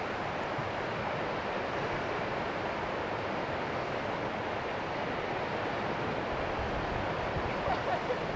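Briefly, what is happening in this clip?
Steady rushing of the Colorado River, an even roar of moving water.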